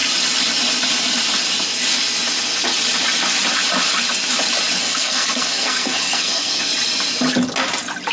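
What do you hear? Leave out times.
Water running from a kitchen tap into a sink in a steady splashing stream.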